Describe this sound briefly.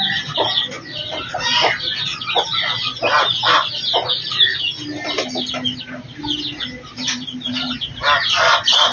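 Domestic hens clucking with their chicks peeping around them, a busy run of short calls, with scattered sharp knocks.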